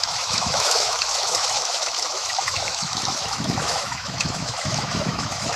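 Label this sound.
trickling water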